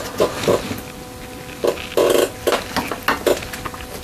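Disposable gloved fingers working a rubber tire onto a small caster wheel: short faint scuffs and squeaks of glove on rubber, with a few light clicks.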